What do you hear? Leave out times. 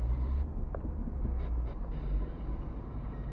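A car's engine heard from inside the cabin as it pulls away from a standstill and accelerates.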